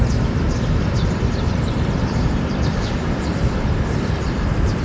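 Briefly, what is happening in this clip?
Many birds chirping in a dawn chorus, a dense scatter of short, quick high chirps over a steady low background noise.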